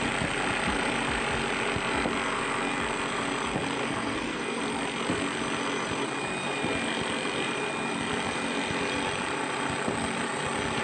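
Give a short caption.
Electric jackhammer chiselling into old concrete, hammering steadily with rapid strikes.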